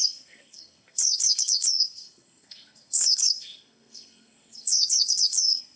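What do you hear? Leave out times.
White-eye (pleci) singing in the ngalas style.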